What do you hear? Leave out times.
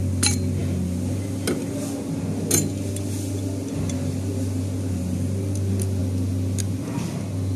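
Metal clinks and clicks as steel clutch plates and a screwdriver knock against the transmission clutch drum, some ringing briefly.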